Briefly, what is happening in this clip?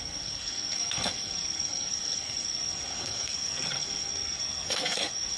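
Steady high-pitched insect drone from the forest, with a few short rustles and crunches of dry leaf litter and gear being handled.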